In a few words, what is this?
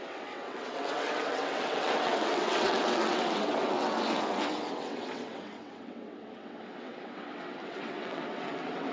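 race car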